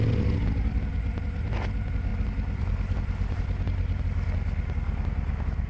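Cruiser motorcycle engine idling with a steady low, rapidly pulsing note.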